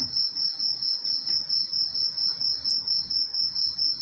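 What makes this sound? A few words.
insects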